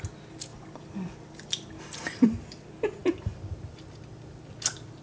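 A person licking and eating melted dark chocolate off a metal spoon: soft, scattered mouth and smacking sounds, with a few small clicks of the spoon against the saucepan.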